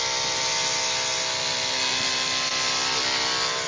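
Corded electric dog clipper with a #7 blade running with a steady buzzing hum as it is pushed through a small dog's coat. The blade is dragging through the fur because it is not sharp enough.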